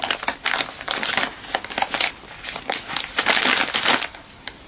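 Paper or plastic being handled and crinkled, in irregular rustling bursts that stop about three and a half seconds in.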